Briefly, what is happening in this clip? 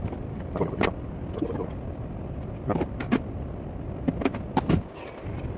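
Metal lathe machining the aluminium bearing housing of a Raket 95 karting engine: a steady running hum with irregular sharp clicks.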